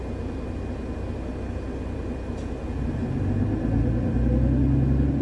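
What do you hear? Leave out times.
Mercedes-Benz Citaro G articulated bus's OM906hLA six-cylinder diesel, heard from inside the passenger cabin.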